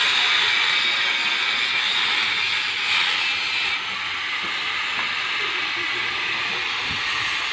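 Handheld angle grinder cutting steel rod, a steady high grinding hiss as the disc bites into the metal.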